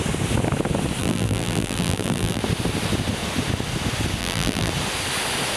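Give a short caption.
Ocean surf breaking, with wind buffeting the camera microphone.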